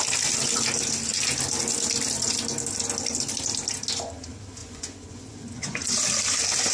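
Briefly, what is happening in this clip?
Water splashing into a stainless steel sink as red lentils are rinsed in a saucepan: the rinse water is poured off the lentils.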